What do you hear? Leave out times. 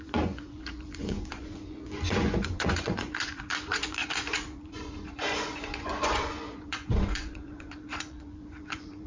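Brass rods and brass lamp sockets being handled and fitted together by hand.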